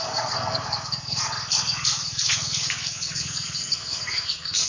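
Insects chirping steadily in a high, rapid pulsing rhythm of about six pulses a second, with a thin steady high whine above it. Several short sharp clicks or snaps break in, the loudest near the end.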